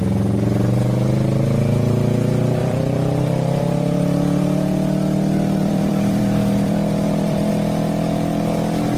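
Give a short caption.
Kawasaki Versys 650's parallel-twin engine under way.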